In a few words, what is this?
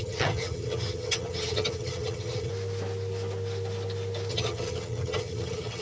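drill press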